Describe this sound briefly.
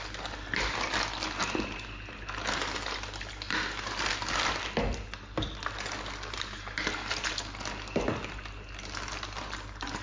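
A metal spoon scooping chunks of cooked pork head meat and broth out of a plastic bowl and into a plastic sausage-filling funnel: irregular clinks and scrapes against the bowl, with wet squelching and splashing of meat and liquid.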